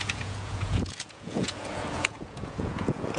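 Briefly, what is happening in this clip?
Knocks and rustling as someone gets out of a 1999 Lexus ES 300.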